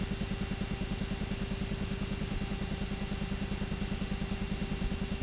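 8mm film projector running, its mechanism clattering in a fast, even pulse of many beats a second over a steady hum and hiss.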